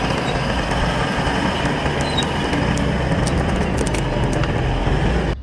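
Komatsu D155A crawler bulldozer on the move: its diesel engine running steadily under the clank and clatter of its steel tracks. The sound cuts off suddenly near the end.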